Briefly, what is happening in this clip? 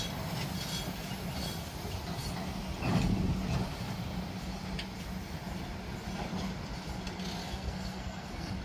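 Freight train of bauxite gondola wagons rolling past close by: a steady low rumble of steel wheels on rail.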